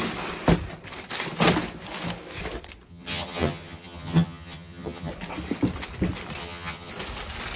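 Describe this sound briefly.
White wrapping paper rustling and crinkling as a hat is lifted from a cardboard box and unwrapped by hand, with irregular crackles and the odd scrape or knock of the cardboard.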